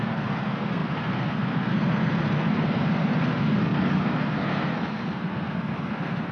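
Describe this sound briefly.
Engines of a group of motorcycles running together as they ride in formation, a steady low drone on an old television soundtrack.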